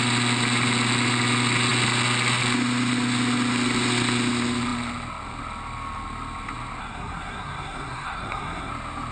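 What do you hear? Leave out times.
The brushless electric motor and propeller of an E-flite Apprentice 15e RC plane run at a steady high throttle with a constant whine through the takeoff roll and climb, heard from a camera on the fuselage.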